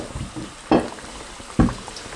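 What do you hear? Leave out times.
Fry jack dough frying in hot oil in a small stainless steel pan, a steady light sizzle.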